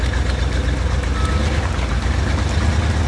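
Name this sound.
engine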